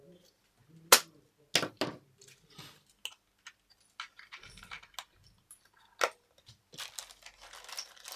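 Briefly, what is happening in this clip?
Several sharp clicks and knocks as a plastic remote control is handled.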